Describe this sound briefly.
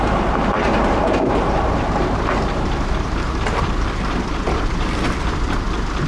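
Kiha 10 rail bus pulling in over jointed track, its wheels clicking over the rail joints.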